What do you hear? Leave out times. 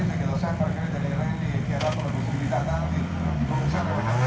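Rally car engine running with a steady low drone.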